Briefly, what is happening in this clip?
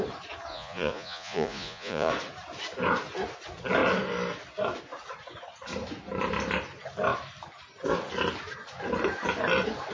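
Pigs grunting in a rapid, irregular series of short calls.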